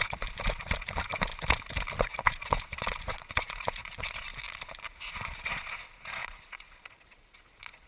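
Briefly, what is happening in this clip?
A GoPro strapped to a dog's back, jostling and buffeted by wind as the dog runs over grass, with rapid knocks from its footfalls and the camera mount.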